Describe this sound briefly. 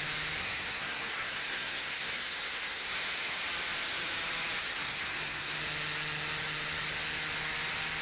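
Onboard sound of a sport motorcycle's engine running at mid revs, its note easing and rising gently with the throttle through bends. A loud, steady rush of wind noise runs over it and briefly swamps the engine a few times.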